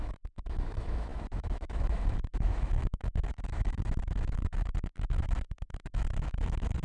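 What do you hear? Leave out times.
Wind buffeting a moving camera's microphone at downhill speed, heavy and distorted, cutting out briefly many times, with the rumble of longboard wheels on asphalt.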